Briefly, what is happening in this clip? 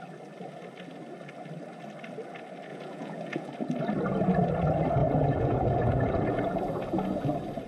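Underwater recording near scuba divers.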